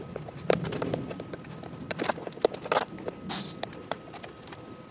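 Shop rag rubbing and wiping a U-joint yoke on a workbench, taking off paint softened by carb cleaner. Scattered sharp clicks and knocks come through as the metal part is handled.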